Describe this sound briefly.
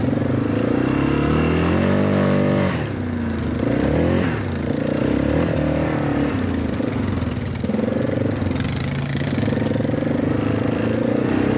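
Four-wheeler (ATV) engine running under load, its pitch rising and falling over and over as the rider throttles up and eases off.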